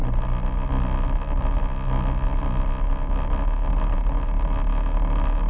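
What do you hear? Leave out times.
Quad bike engine running steadily as the bike rides along a gravel track, heard close from a camera mounted on the bike, its pitch rising and falling slightly a few times with the throttle.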